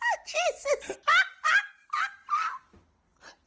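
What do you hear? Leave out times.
A singer's voice, unaccompanied, making a run of short squawking, bird-like yelps that bend up and down in pitch.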